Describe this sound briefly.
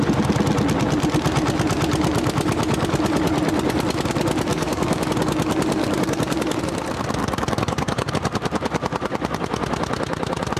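Orsi Argo hot-bulb tractor's single-cylinder two-stroke engine running hard at full throttle, its exhaust firing a loud, rapid, evenly spaced stream of sharp beats.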